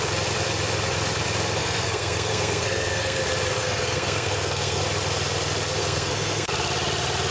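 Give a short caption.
Motorcycle engine running while riding at road speed, its pitch drifting gently up and down, under steady wind and road noise on the handlebar-mounted camera.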